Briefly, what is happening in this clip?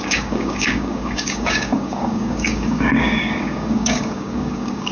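Close-miked mouth sounds of chewing crispy battered fish and potato wedges.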